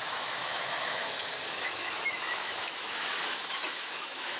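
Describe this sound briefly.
Steady, loud noise of a heavy vehicle running close by.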